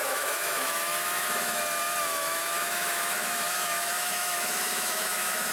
Chainsaw Stihl MSA 200 C
Cutting big piece of wood with the battery powered chainsaw from Stihl.
chainsaw, battery, battery-powered, electric, stihl, kettensaege, wood